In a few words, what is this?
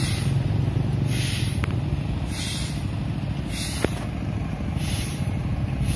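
motorcycle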